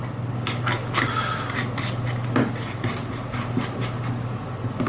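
Small clicks and short scraping rubs of metal parts being handled as the top of a rebuildable vape tank is screwed back on after filling, with one sharper click about two and a half seconds in. A low steady hum runs underneath.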